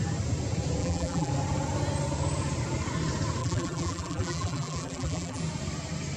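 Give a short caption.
Steady low rumbling background noise with indistinct voices in it.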